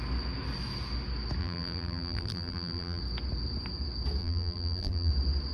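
A steady high-pitched whine or trill holds one pitch throughout, over a low rumble and a few faint ticks.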